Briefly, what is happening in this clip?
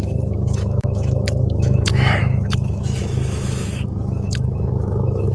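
Eating rice by hand from a steel tiffin tin: fingers scraping and clicking against the metal, with chewing. A steady, evenly pulsing low mechanical hum runs underneath.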